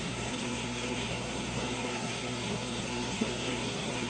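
Steady mains hum with a low hiss from a just-powered vintage Admiral 24A12 tube television chassis as it warms up.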